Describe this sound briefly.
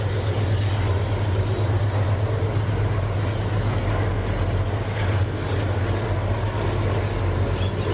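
Freight train's double-stack container well cars rolling past, a steady low rumble of steel wheels on the rails.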